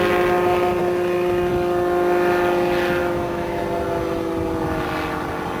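Gyroplane's 120 hp Yamaha snowmobile engine and pusher propeller running in flight overhead: a steady droning note whose pitch sinks slowly through the second half.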